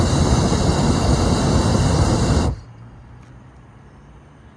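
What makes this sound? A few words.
balloon burner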